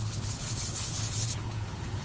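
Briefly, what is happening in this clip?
Cooking sounds at a gas hob: a steady low hum under the clatter of a pot and metal tongs stirring spaghetti in boiling water.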